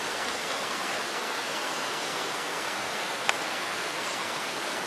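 Steady, even hiss of outdoor background noise, with one sharp click about three and a half seconds in and a fainter one near the start.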